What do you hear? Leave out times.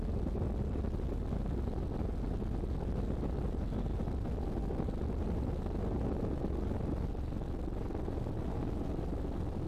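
Airliner's turbofan engines at takeoff thrust heard inside the cabin: a steady, loud roar with a faint whine, over the rumble of the wheels on the runway.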